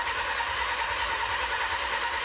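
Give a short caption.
Electric starter cranking a freshly swapped-in Kawasaki 400 cc four-cylinder engine in two tries.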